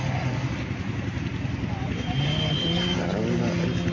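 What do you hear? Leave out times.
A voice in long held notes that step in pitch, like chanting or singing, over a steady low rumble.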